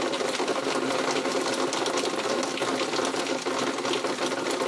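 Rain pattering steadily: a faint, dense crackle of fine drops.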